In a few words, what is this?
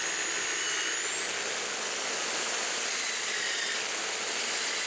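power drill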